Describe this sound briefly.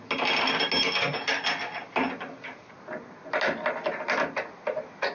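Light metal clicks and knocks, in several short clusters, as a gear-cutter arbor is fitted into a milling machine's spindle and a spanner is handled.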